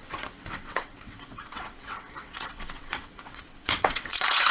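Small clicks and taps of trading cards being handled. About four seconds in, a foil card pack starts crinkling noisily as it is torn open.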